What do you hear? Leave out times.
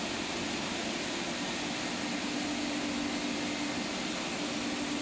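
Touchless car wash drying blowers running.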